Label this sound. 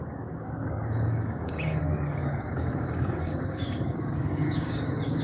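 traffic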